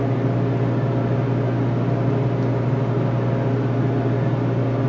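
Steady low mechanical hum of a running motor, unchanging in pitch and level.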